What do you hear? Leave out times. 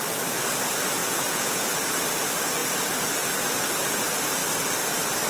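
Waterfall on a small brook pouring over a rock ledge into a pool: a loud, steady rush of falling water.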